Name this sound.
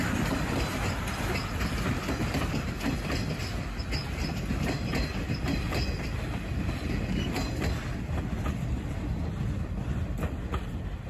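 steam locomotive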